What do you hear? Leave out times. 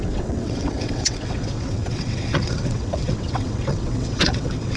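Three short sharp knocks of fishing gear being handled in a small plastic boat, the first the loudest, over a steady low background rumble.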